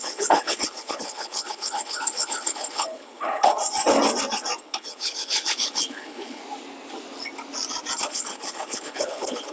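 Steel wire brush scrubbing a metal brake caliper bracket in quick back-and-forth strokes, a rasping scratch in several runs with short pauses between them, cleaning rust and dirt off the bracket before new pads go in.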